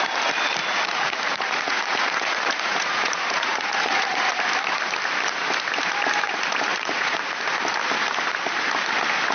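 Large crowd applauding steadily, a dense sustained patter of many hands clapping.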